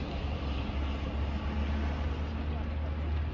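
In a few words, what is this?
backup alarm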